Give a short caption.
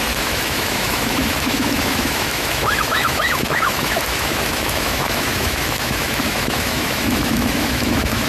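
Heavy rain falling steadily on pond water and pavement, a constant hiss.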